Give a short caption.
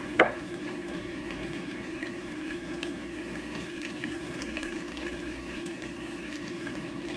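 Halved baby potatoes sizzling steadily as they fry in a skillet, over a low steady hum. A few sharp taps and clatters break in now and then.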